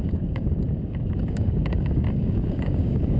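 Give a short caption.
Wind buffeting a hang glider's keel-mounted camera in flight.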